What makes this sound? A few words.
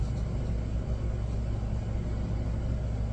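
room hum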